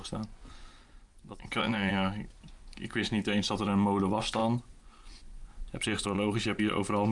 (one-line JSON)
{"title": "Henk Jan vertelt over geluiden van de Stevenshof", "date": "2011-09-10 15:07:00", "description": "Henk Jan luistert naar de geluiden van molen en vertelt over de geluiden in zijn omgeving", "latitude": "52.16", "longitude": "4.45", "timezone": "Europe/Amsterdam"}